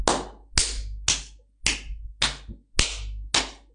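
Seven sharp hand claps in an even rhythm, about two a second.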